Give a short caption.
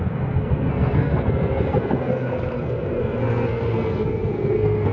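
Tobu 10000-series electric multiple unit train running past at close range, with a loud rumble of wheels on rail and repeated clicks and clacks from the track joints. A motor whine falls steadily in pitch as the cars go by.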